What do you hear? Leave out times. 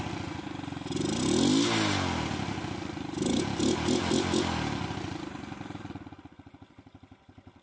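Old motorcycle engine, running with its air filter removed.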